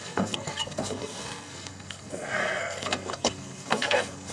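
Rubber deck belt of a Hustler Raptor zero-turn mower being worked by hand up over the rim of a steel pulley: scattered clicks and knocks of belt and metal, with a stretch of rubbing about halfway through.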